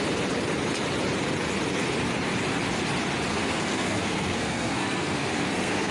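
A fast brown floodwater torrent rushing and churning over debris and a fallen pipe, a steady dense rush of water with no break.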